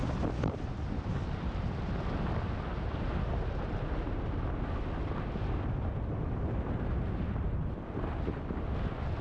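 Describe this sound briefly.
Wind rushing and buffeting over an action camera's microphone while descending a ski slope at speed, with snow hissing and scraping under the edges.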